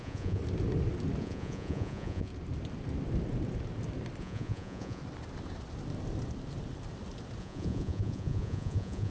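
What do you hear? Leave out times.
Heavy rain pouring down in a windy thunderstorm, a steady hiss with deep rumbles swelling and fading a few times.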